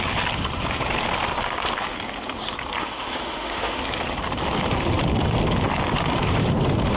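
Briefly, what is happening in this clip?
Mountain bike descending a rocky dirt trail at speed: tyres crunching and skittering over loose stones, with a constant clatter of small knocks and rattles from the bike.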